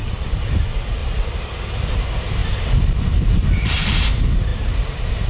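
Steam locomotive 60163 Tornado, an A1 Peppercorn Pacific, releasing a short hiss of steam about four seconds in, lasting about half a second, over a steady low rumble.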